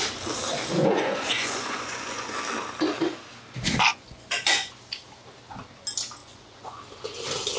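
Mouth sounds of someone eating, with sharp clicks of metal utensils against stainless-steel bowls, the loudest about three and a half seconds in. Near the end a spoon begins scraping through bibimbap in a steel bowl as it is mixed.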